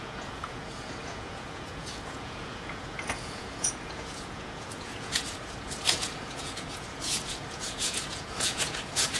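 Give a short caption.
Light clicks and crinkling as plastic-gloved hands handle a closed 2.5-inch laptop hard drive.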